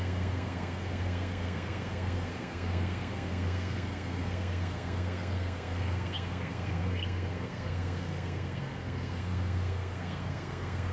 Zhiben Station, Taitung City - Next to the station
Next to the station, Birdsong, Traffic Sound, The weather is very hot
Zoom H2n MS +XY
Taitung City, Taitung County, Taiwan, 4 September 2014